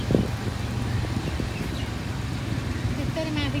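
Motor scooter engine running steadily with road and wind noise, as heard while riding along at low speed, with a brief knock about a third of a second in. A voice starts near the end.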